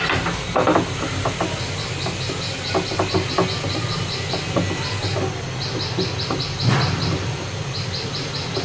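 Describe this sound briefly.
A hand kneading a wet prawn pakora batter of gram flour, rice flour and chopped onion in a glass bowl: soft squishing with scattered sharp clicks. Behind it, a high chirping in quick trains of pulses keeps starting and stopping.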